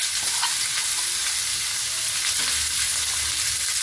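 Chilies, shallots and garlic sizzling in hot oil in a wok as shredded tuna goes in, a steady hiss with a few light clicks of a metal spatula against the pan. The sound cuts off suddenly near the end.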